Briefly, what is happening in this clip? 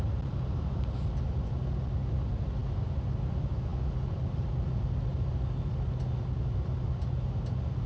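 MCI D4505 motorcoach cruising at highway speed, heard from inside the cabin: a steady, loud low drone of engine and tyre noise.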